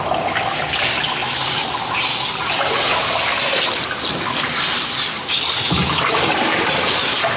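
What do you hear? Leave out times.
Running water splashing over a dog's wet coat and into a bathing tub, getting louder and softer as the stream moves.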